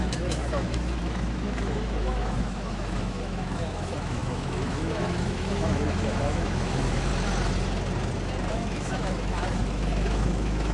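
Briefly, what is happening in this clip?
A vehicle engine idling with a steady low hum, with faint talking in the background.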